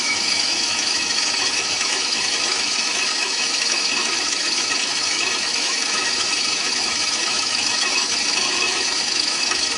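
Makita 100 V two-wheel bench grinder, with a wet-grinding wheel on one side, running freely at steady speed just after being switched on: an even motor whine and whirr with no grinding contact.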